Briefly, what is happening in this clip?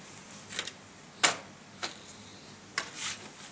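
Scattered light clicks and taps of small hard objects being handled on a tabletop, about eight in all.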